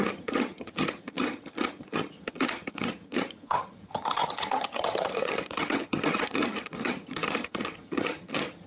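Close-up chewing of a dry, crumbly white dessert: rapid dry crunches and crackles, several a second, with a short lull a little after the middle.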